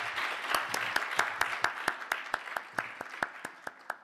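Audience applause that thins out as it goes, leaving a run of sharp, regular claps, about four or five a second, standing out from the fading crowd.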